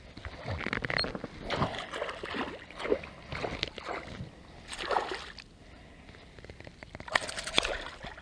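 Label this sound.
fish splashing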